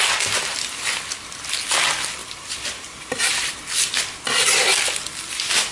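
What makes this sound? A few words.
knife chopping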